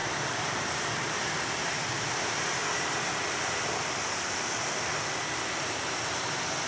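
Steady rushing outdoor noise at an even level, with a faint high hiss over it and no distinct events.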